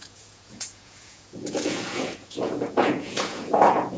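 Aluminium foil crinkling and rustling under a hand as mushroom caps are set down on it: two sharp taps first, then several crackly bursts over the second half, the loudest just before the end.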